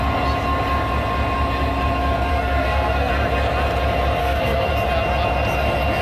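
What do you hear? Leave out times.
Canadian Pacific diesel locomotive idling at a standstill: a steady, low, rapidly pulsing engine throb with a constant hum above it.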